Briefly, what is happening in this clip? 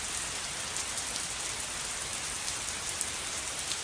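Steady rain, an even hiss with many fine drop ticks throughout.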